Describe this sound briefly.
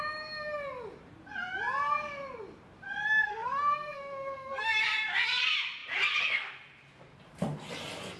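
Two cats yowling at each other in a standoff: a string of five long wails that rise and fall, one after another.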